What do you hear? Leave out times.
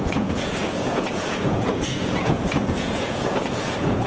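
OMV F87 cup thermoforming machine running: a loud, steady, dense mechanical clatter full of quick clicks and knocks.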